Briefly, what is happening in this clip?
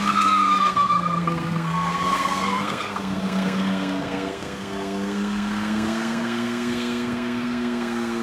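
Ford EL Falcon burnout car with its engine held at high revs while the rear tyres spin and squeal.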